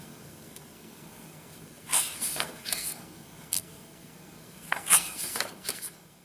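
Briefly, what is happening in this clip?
Paper pages of a handwritten notebook being turned by hand.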